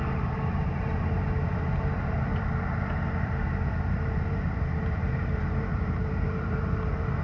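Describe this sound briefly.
Claas Lexion combine harvester running steadily while threshing rye, a constant low drone with no change in pitch.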